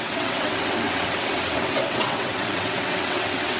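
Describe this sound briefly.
Steady rushing hiss.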